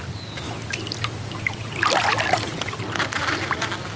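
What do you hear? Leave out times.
Kayak paddle strokes dipping and dripping in calm water, three soft swishes.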